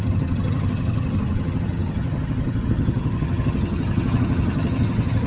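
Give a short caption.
Suzuki KingQuad 750's single-cylinder four-stroke engine idling steadily on its first run after being rebuilt and refitted to the frame, running smoothly and sounding healthy to the owner.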